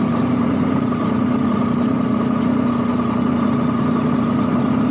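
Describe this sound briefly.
Triumph Tiger 1050 Sport's inline-three engine through an SC-Project SC1-R titanium muffler, running at steady revs.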